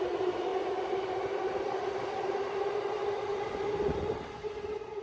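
E233-5000 series electric train accelerating away from an underground platform: the VVVF inverter traction motors give a steady whine that rises slowly in pitch, over the rumble of wheels on rail. The sound drops away about four seconds in as the cars pass.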